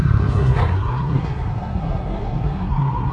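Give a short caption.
Emergency vehicle siren wailing.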